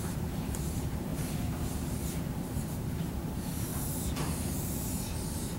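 Red dry-erase marker writing on a whiteboard: several short strokes as the number, the word and a box around them are drawn, over a steady low background hum.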